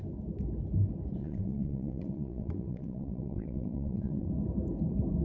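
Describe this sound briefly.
Airbus A320 cabin noise while taxiing.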